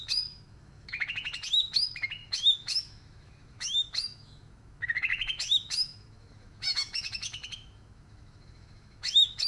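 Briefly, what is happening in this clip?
Caged cucak ijo (green leafbird) singing loudly.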